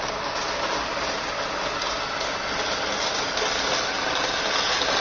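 Electric main drive motor of a scale RC Gato-class submarine running at low throttle, turning its propeller shaft and propeller out of the water. It makes a steady, even mechanical running noise.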